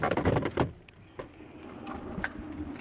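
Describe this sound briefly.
Old window tint film crackling and crinkling as it is pulled from a car's rear window and handled.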